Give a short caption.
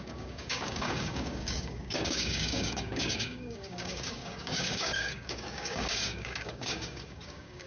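Irregular metallic clinks and knocks from a large aluminum folding cage being handled.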